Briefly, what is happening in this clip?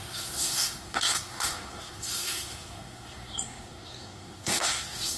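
BB gun shots and pellet hits on targets.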